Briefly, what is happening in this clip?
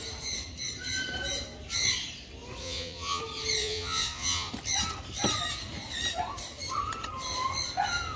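Small birds chirping busily, with many short squeaky calls rising and falling in between.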